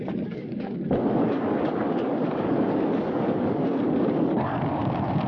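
A fire flaring up with a sudden whoosh about a second in, then burning steadily with dense crackling.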